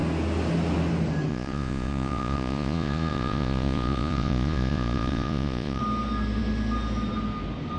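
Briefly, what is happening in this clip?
Wheel loader's diesel engine running under load, its pitch rising and falling as it works.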